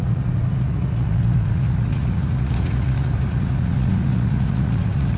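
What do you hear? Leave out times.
Heavy truck's diesel engine heard from inside the cab while driving, a steady low drone whose pitch changes a few times as the driver shifts through a 13-speed manual with a twin-stick auxiliary shifter.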